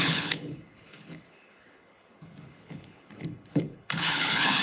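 Electric drill boring small pilot holes through a plastic boat cleat into the gunwale. The drill runs steadily, stops about half a second in, a few light knocks of handling follow, and it starts again about four seconds in.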